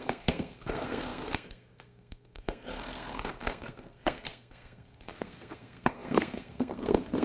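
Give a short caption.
Packing tape and plastic wrap on a cardboard box being slit with a hand cutting tool: irregular scraping, tearing and crackling with scattered clicks.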